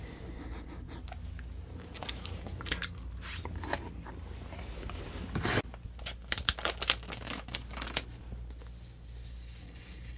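Plastic packaging of a Popin Cookin hamburger kit being handled, crinkled and torn open. A run of sharp crackles comes densest about five and a half to seven and a half seconds in, then only quieter handling.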